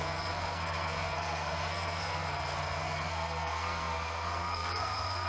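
A vehicle engine running loud and steady at an even speed, with a faint whine that rises slightly about four seconds in.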